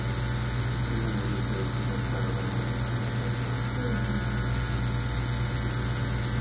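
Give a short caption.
Electric tattoo machine buzzing steadily as the needle works the skin.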